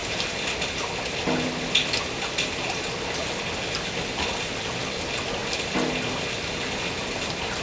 Soundscapes > Nature
Rain drips onto a boiler stereo
Listen to raindrops hitting a boiler from time to time.